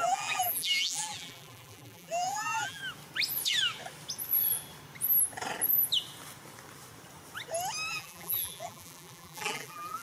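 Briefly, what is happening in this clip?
Macaques calling: scattered short arching coos and squeaks.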